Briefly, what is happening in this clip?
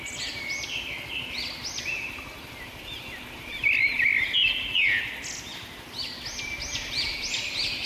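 Wild birds singing and calling.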